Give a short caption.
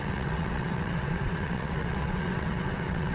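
Inside the cabin of a taxiing Boeing 717: the steady drone of its rear-mounted Rolls-Royce BR715 turbofans at low taxi power, with cabin air noise.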